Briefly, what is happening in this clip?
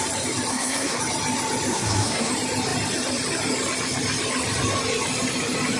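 High-speed nonwoven slitting machine running: a steady machine whir with a low hum and a thin high whine, as the nonwoven web runs over the rollers and is slit into strips.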